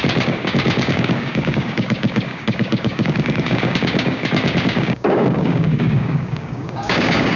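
Automatic gunfire from a film battle scene, rapid shots many per second, with a short break about five seconds in. It ends in a brief loud rush of noise that cuts off suddenly near the end.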